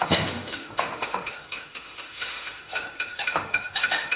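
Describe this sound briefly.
A spatula stirs soup in a large steel pot over a steady hiss.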